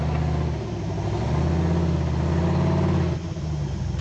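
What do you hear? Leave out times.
Off-road race vehicle's engine working under load.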